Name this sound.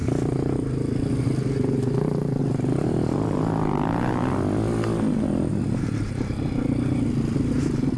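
pit bike engine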